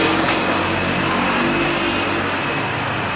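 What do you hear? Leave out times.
Motor vehicle engine humming steadily over street traffic noise, slowly getting quieter as it moves off.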